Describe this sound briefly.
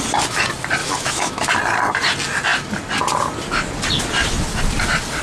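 Pocket American Bully dogs making short, irregular sounds as they move about their pen.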